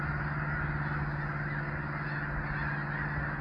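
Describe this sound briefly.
A huge flock of snow geese calling together: a steady, continuous chorus of many overlapping honks.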